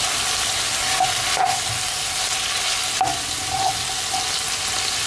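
Sliced bell peppers, carrot and onion sizzling steadily in a hot stone-coated wok while a wooden spoon stirs them, knocking sharply against the pan a few times, about one and a half and three seconds in.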